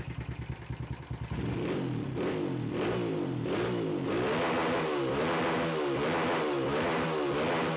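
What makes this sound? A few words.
motorcycle engine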